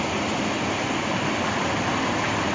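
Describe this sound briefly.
Steady outdoor city background noise, like distant traffic.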